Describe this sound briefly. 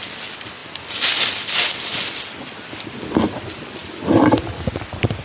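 Dry fallen beech leaves rustling and crackling as a hand works through the leaf litter.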